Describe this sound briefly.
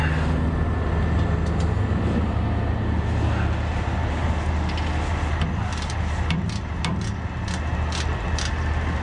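Tow truck engine idling steadily, with scattered sharp metal clicks and clinks from hand-tool work on a drive shaft.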